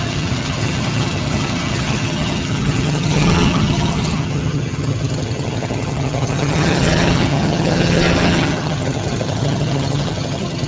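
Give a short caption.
Aircraft radial engine in a pickup truck running at idle, with about eight short throttle blips that each rise and fall in pitch.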